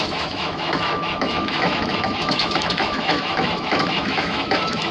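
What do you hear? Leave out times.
M29C Weasel tracked carrier's Studebaker six-cylinder engine running as the vehicle crawls down off a trailer, its steel tracks clattering and knocking over the trailer deck and ramps, with a wavering squeal.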